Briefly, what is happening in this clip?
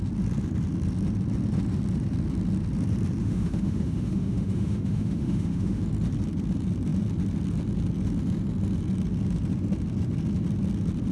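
Steady low cabin rumble of a Boeing 737-900 taxiing, its CFM56-7B turbofans at low taxi thrust, heard from inside the cabin.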